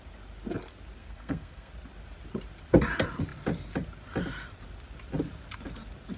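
Close mouth sounds after a drink from a cup: gulps, lip smacks and breaths in short, irregular bursts, the loudest about two and a half seconds in, after a sharp click at the start.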